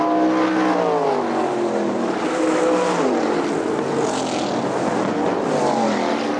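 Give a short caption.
Winged sprint car engines at racing speed, several cars passing, their pitch rising and falling as they go by.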